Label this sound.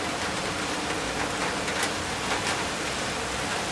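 rain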